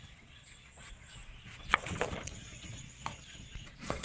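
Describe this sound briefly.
Kitchen knife cutting through firm, unripe green mango and tapping the wooden cutting board.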